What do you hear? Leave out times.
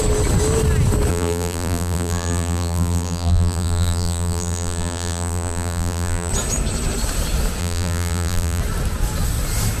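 Wind buffeting the microphone over outdoor street background.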